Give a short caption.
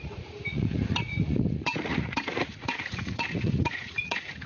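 A long metal blade chopping and crushing blocks of ice in a plastic cooler box over fish, giving irregular sharp clinks and cracks mixed with dull thuds.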